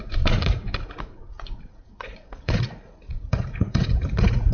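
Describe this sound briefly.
A football bouncing on pavement.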